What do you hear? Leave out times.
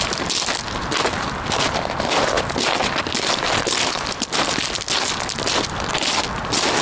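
Footsteps crunching on loose pebbles and gravel with patches of snow, a steady walking pace of repeated crunches.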